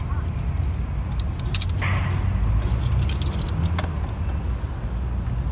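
Metal clip and hardware on a wheelchair-lift strap jingling and clicking against the wheelchair frame as the strap is fastened to the chair, with a sharp click about two seconds in. A steady low hum runs underneath.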